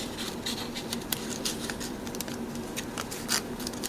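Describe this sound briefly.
Sheets of origami paper being folded and creased by hand: faint, scattered crisp crinkles and clicks.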